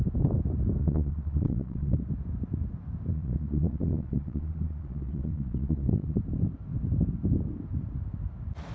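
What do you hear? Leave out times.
Wind buffeting the microphone: a loud, gusty rumble.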